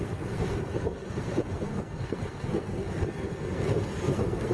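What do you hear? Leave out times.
Wind buffeting the microphone, a steady low rumble with a drone under it.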